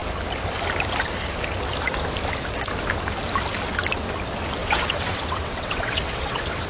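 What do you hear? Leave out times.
Water trickling and splashing gently, a steady wash dotted with many small scattered drips and splashes, over a low steady rumble.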